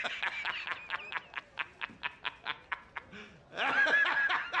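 Hard, high-pitched laughter. A long shrieking note opens it, then comes a rapid run of short 'ha' bursts, about five a second, and a second shriek about four seconds in.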